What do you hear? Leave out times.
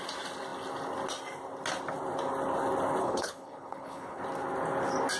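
A steel spoon clinking and knocking now and then against a stainless-steel kadai as fried eggplant pieces are set into a simmering yogurt gravy, over a steady hiss and a faint low hum.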